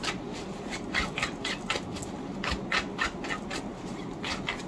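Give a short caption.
A tarot deck being shuffled by hand, overhand style.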